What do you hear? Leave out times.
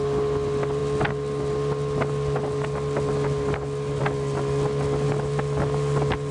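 Outboard motor of an aluminium coach launch running steadily at cruising speed, with wind on the microphone and scattered knocks.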